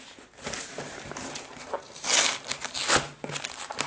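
Cardboard shipping box being pulled open: packing tape tearing and flaps scraping and rustling in a few scratchy bursts, the loudest about two seconds in. The tape was not cut all the way through, so the flaps are being forced against it.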